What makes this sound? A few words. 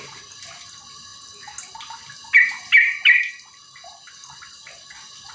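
bulbul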